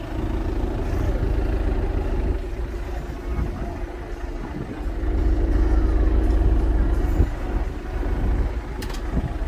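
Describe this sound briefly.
Kubota U55-4 mini excavator's four-cylinder diesel engine idling steadily.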